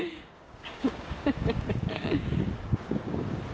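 Wind buffeting the microphone, with rustling and handling noise, a few short faint voice sounds and a sharp click near the end.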